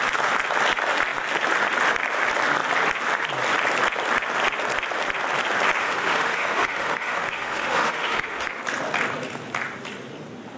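Audience applauding: dense clapping that starts suddenly and dies away about nine seconds in.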